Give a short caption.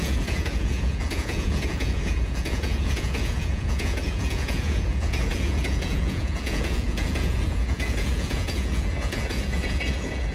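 Freight wagons rolling past on jointed track.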